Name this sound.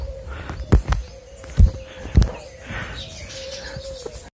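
kitten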